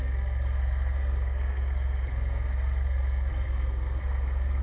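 DeLorean DMC-12's PRV V6, converted to a single carburetor, idling steadily just after being started with a hand-filled carb. The low engine hum is loud and even, as heard from right in the engine bay.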